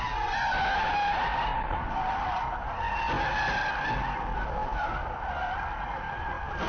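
Car tyres squealing in one long, wavering screech as a car skids on the highway, over steady road noise, with a couple of short knocks near the middle and near the end.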